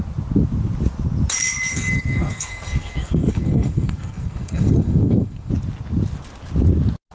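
A disc putted into a metal disc golf basket hits its steel chains about a second in: a sudden metallic crash, then chain ringing that fades over several seconds. Wind rumbles on the microphone throughout.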